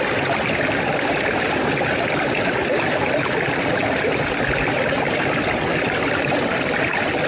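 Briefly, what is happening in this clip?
Shallow mountain stream running over stones: a steady rush and trickle of water.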